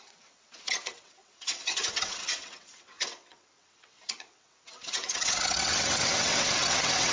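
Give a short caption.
Farmall Cub tractor's four-cylinder engine being hand-cranked, with a few scattered clanks.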